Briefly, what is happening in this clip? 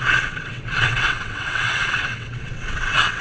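Skis scraping and carving on hard-packed groomed snow.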